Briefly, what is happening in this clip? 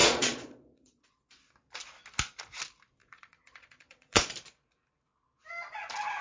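Hard plastic clicks and clacks from a toy pump-action gun being worked by hand.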